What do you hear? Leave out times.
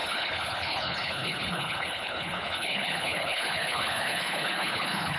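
A Honda SP 125's single-cylinder engine runs steadily as the motorcycle wades slowly through deep floodwater, its wheels pushing through the water.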